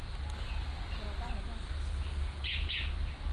蛤板灣, Hsiao Liouciou Island - Birds singing
Birds singing
Binaural recordings
Sony PCM D100+ Soundman OKM II
Pingtung County, Taiwan, 2 November 2014